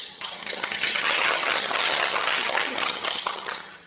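Audience applauding: a dense patter of clapping that swells within the first second, holds, and dies away near the end.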